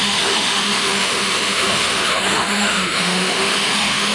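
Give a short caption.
A motor running at a steady speed: a constant hum under a loud hiss, the hum dipping slightly in pitch a few times.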